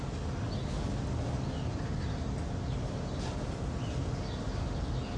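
Outdoor ambience picked up by a NEEWER CM22 wireless lavalier mic in mono mode, with a wind muff fitted and no noise cancellation: a steady low rumble with faint, scattered bird chirps and a couple of brief clicks.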